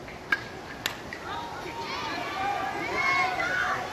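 Two sharp knocks about half a second apart, then distant voices of players and spectators calling out at a baseball game, getting louder toward the end.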